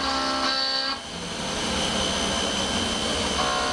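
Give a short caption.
Leadwell vertical CNC milling machine cutting metal under flowing coolant: a steady machining noise.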